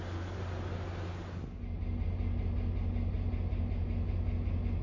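An even hiss of station noise, then after about a second and a half a steady low rumble from an MBTA commuter train's diesel locomotive, running with a steady hum as the train reverses slowly out of the station track.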